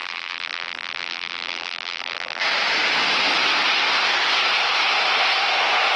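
Airbus A380's four jet engines, a loud, steady rushing as the airliner rolls along the runway just after touchdown.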